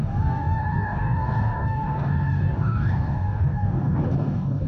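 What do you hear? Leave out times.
Steel mine-train roller coaster rumbling along its track.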